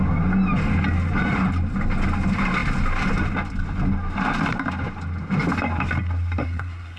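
Rally car heard from inside the cabin, its engine holding a steady low note while the car crashes off the road through undergrowth. There is a run of knocks, bangs and scrapes, thickest in the last couple of seconds.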